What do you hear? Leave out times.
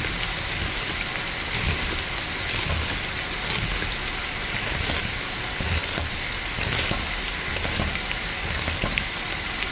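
Chicken skewers deep-frying in hot oil, bubbling and crackling steadily.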